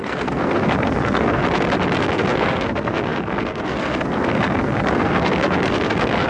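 Strong wind rumbling on the phone's microphone, with shallow surf washing in over the sand; the steady noise cuts in suddenly just after the start.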